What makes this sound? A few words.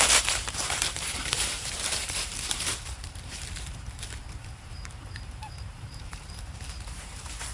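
leaves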